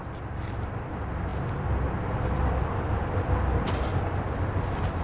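Outdoor ambience: a low rumble that grows steadily louder, with a few faint taps, the clearest about three and a half seconds in.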